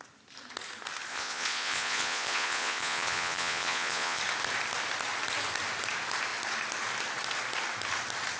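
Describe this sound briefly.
A crowd clapping.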